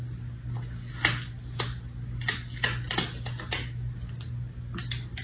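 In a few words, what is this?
paper handling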